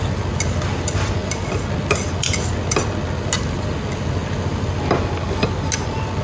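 Tableware clinking during a shabu-shabu meal: scattered, irregular light clicks and taps of utensils on bowls and plates, with a few sharper knocks about two and a half seconds in and again near the end.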